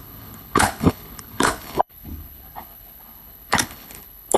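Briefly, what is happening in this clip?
Slime being poked and pressed by hand.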